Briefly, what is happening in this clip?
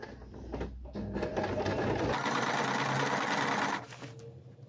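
Domestic electric sewing machine stitching a seam through thick denim.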